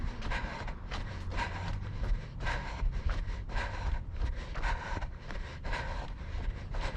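A runner breathing hard in a steady rhythm, about two sharp breaths a second in time with the stride, over a low rumble of footfalls and movement.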